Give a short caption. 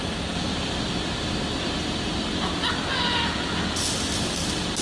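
Steady hum of shop fans and machinery.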